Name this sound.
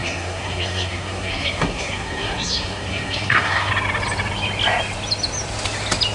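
turkey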